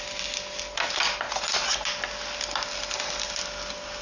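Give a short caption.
Clear transfer tape being peeled slowly off a vinyl wall decal, crackling in scattered sharp clicks.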